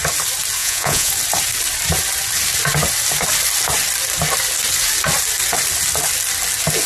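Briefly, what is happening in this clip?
Sliced onions and minced garlic sizzling in hot oil in a non-stick frying pan, with a wooden spatula scraping and knocking against the pan at irregular intervals as they are stirred.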